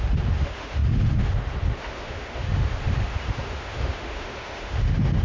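Wind buffeting the microphone in irregular low rumbling gusts, with a strong gust building near the end, over a steady faint hiss of outdoor ambience.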